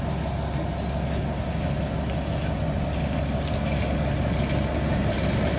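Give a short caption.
401Da diesel locomotive running as it approaches hauling a passenger coach, its engine hum growing steadily louder as it draws near and passes close.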